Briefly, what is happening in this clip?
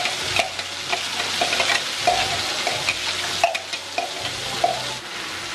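Ground chili spice paste frying in hot oil in a metal wok.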